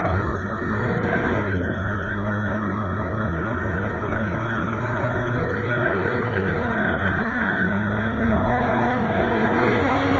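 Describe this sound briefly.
Can-Am Outlander X mr 650 ATV's V-twin engine revving up and down again and again as it ploughs through deep snow, its pitch rising and falling in several waves.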